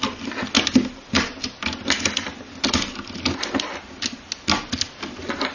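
Round plastic keycaps on a mechanical keyboard with blue switches being pulled off the switch stems by hand and set down on a desk. Irregular sharp plastic clicks and clacks, a few a second.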